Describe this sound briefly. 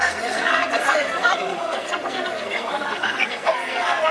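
A crowd of angry people shouting and arguing over one another all at once, loud and without a break.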